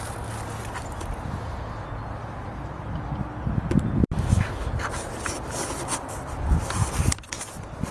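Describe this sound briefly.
Footsteps and handheld-camera handling noise: a few soft, irregular thumps and rustles as the camera is carried and turned. A low steady hum runs underneath.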